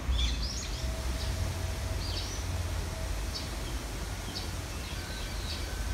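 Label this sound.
bird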